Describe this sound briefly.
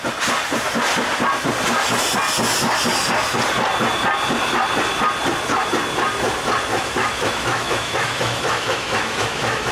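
Steam locomotive working hard past at close range, its exhaust chuffing in a quick, steady rhythm with hissing steam.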